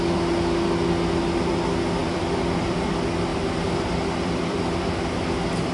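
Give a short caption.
Interior running sound of a JR East E235-1000 series electric commuter train at steady speed: wheel and rail rolling noise under a steady hum from the traction motors.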